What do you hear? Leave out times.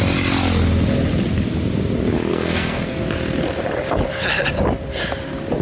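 A motor vehicle driving past.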